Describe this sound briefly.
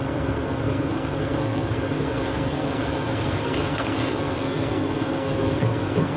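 Induction cooktop humming steadily under a wok of squid sambal frying, with light crackling and a few sharp pops and clicks.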